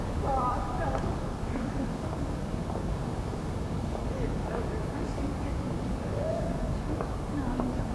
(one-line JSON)
{"title": "Berlin: Vermessungspunkt Friedel- / Pflügerstraße - Klangvermessung Kreuzkölln ::: 18.09.2010 ::: 02:19", "date": "2010-09-18 02:19:00", "latitude": "52.49", "longitude": "13.43", "altitude": "40", "timezone": "Europe/Berlin"}